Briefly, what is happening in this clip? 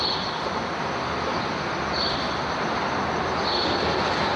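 Steady rumble of road traffic crossing the highway bridge overhead.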